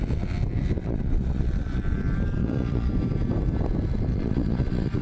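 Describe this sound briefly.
Quarter-scale Cessna 182 model's 30cc DLE two-stroke petrol engine at full throttle through takeoff and climb-out.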